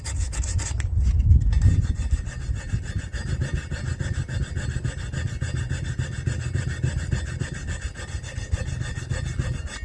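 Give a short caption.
100-grit sandpaper rubbed by hand in quick back-and-forth strokes over the lip of an alloy wheel rim, taking off corrosion spots.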